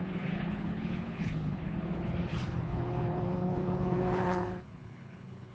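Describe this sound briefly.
Peugeot 106 XSi engine revving hard, its pitch climbing in steps as the car is driven through a cone-and-tyre slalom.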